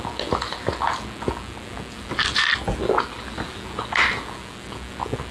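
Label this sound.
chewing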